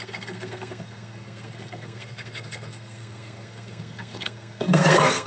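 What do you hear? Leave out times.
A hardwood board and measuring tools handled on a workbench while a cut line is marked.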